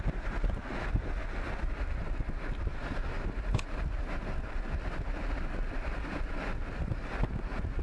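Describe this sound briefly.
Wind buffeting the microphone over the steady road noise of a moving car.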